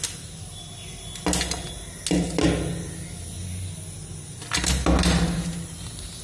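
A bird's beak pecking at a window pane: sharp knocks on the glass, mostly in quick pairs, about five bouts, with the hardest strikes a little past halfway.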